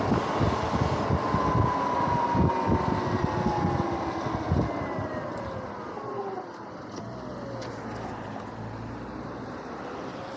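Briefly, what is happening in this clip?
Wind buffeting the helmet-mounted microphone over the whine of a Sur-Ron X electric dirt bike's motor, which glides down in pitch as the bike slows.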